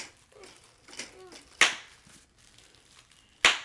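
Two sharp smacks, the first almost two seconds in and the second near the end, with faint voices in between.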